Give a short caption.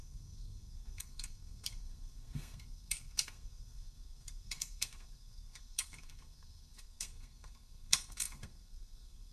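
Small ratchet clicking irregularly as it tightens bolts holding a cam-locking bar on an engine's cylinder head, over a steady low hum.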